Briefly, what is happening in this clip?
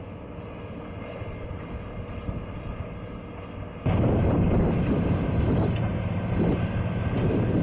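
Morbark 5600 horizontal wood grinder running under load, a heavy diesel engine note under the noise of wood being ground, with irregular surges as material is fed.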